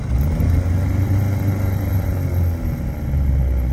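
An engine idling with a steady low hum.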